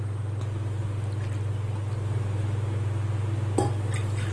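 Water poured from a plastic bowl into a nonstick pan, with a faint splashing trickle, over a steady low hum. A short knock near the end.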